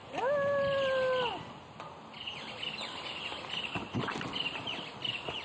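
A single loud held call, about a second long and steady in pitch before dropping off, near the start. After it, small birds chirp faintly and repeatedly in the background.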